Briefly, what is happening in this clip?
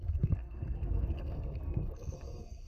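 Scuba diver breathing through a regulator underwater.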